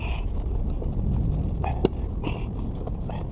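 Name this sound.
tire inflator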